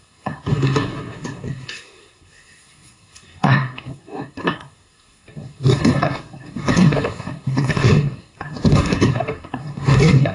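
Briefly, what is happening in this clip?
Steel carving chisel cutting into a wooden bowl blank by hand.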